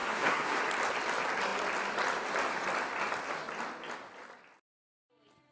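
Audience applauding, a dense steady clapping that fades out about three and a half to four and a half seconds in. A brief silence follows, then faint steady tones.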